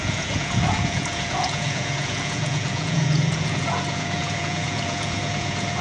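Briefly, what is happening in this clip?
A steady low motor hum with a faint steady whine above it, and short high chirps now and then. A few brief knocks stand out above the hum.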